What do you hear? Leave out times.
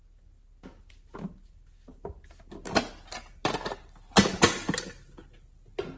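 Small objects being handled on a tabletop: a metal tin box and a glass nail polish bottle picked up and set down.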